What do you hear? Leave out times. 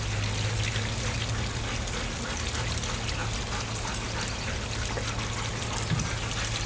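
Dogs moving and splashing in a kiddie pool while water trickles.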